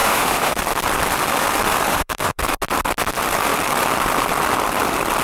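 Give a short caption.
Heavy rain pouring down in a storm: a loud, steady hiss of downpour with crackling drops, cutting out briefly a few times.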